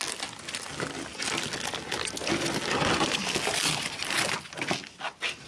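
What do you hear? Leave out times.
Cardboard box and plastic wrapping rustling and crinkling as a new radiator is handled in its packaging, with irregular sharp crackles.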